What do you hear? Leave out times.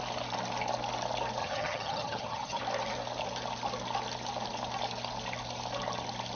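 Water pouring and splashing steadily in a metal fountain sculpture made of plumbing parts, falling from a faucet spout into a metal cup, with a low steady hum underneath.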